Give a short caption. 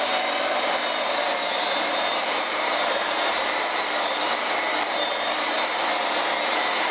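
Hand-held rotary polisher with a foam pad running continuously against a car door panel, a steady electric-motor whine whose pitch wavers slightly. It is cutting back raised clear coat over a filled scratch with cutting compound.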